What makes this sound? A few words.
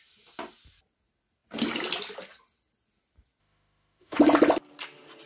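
water splashing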